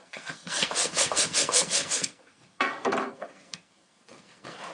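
Hand pump inflating an 8-inch latex balloon: a quick run of rasping air strokes, about four or five a second, for roughly two seconds. A shorter burst of rubbing follows about a second later.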